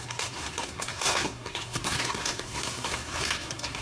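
Packaging crinkling and tearing as a mail package is opened by hand: irregular rustles and crackles, busiest about a second in.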